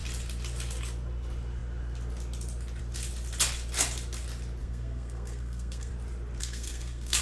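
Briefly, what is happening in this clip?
Basketball trading cards being handled and sorted by hand over a stack.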